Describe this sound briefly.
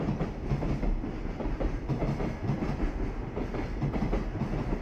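A freight train hauled by an EF210 electric locomotive passes close by at speed.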